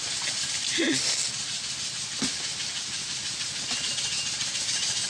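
Steady hiss of background noise, with a short vocal exclamation about half a second in, a sharp click about halfway through, and a fainter click later.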